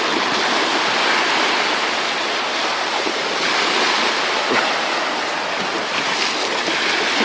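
Small lake waves breaking and washing onto a sandy beach, a steady noise of surf.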